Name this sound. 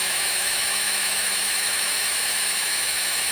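vacuum filler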